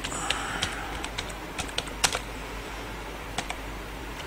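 Computer keyboard being typed on: faint, irregular key clicks, with a steady low hum underneath.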